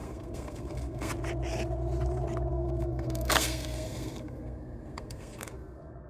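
Scratching and rustling of a matchbox and match, then a match struck with a sharp flare about three seconds in, the loudest sound, followed by a few lighter scrapes. A low steady hum runs underneath.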